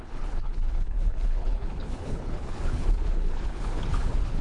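Wind buffeting the microphone in a heavy, uneven low rumble, with the wash of the open sea behind it.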